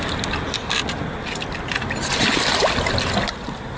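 Shallow water sloshing and trickling as a large goliath grouper is handled in it, with scattered small knocks and clicks and a brief hissing splash about two and a half seconds in.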